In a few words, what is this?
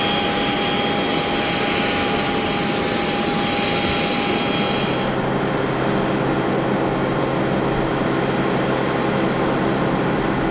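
parked airliner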